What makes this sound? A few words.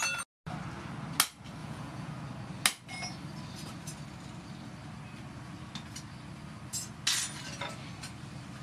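hammer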